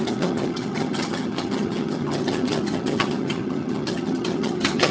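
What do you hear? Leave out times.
Food frying in a pan on the stove.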